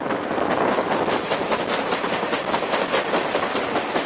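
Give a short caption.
Railway carriage running at speed, its wheels beating out a rapid, regular thumping on the rails from a flat spot on one of the carriage's wheels, over a steady rush of running noise.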